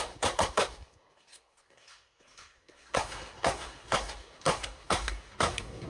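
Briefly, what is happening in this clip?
Pistol shots fired in fast strings.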